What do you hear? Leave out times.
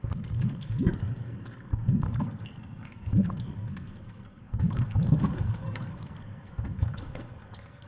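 Underwater flow noise on a GoPro's waterproof housing as a fishing rig moves through the water.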